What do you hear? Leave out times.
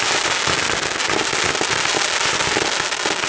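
Fireworks barrage firing without pause: rapid launches and sharp pops run together into a dense, steady crackle as many shots go up at once.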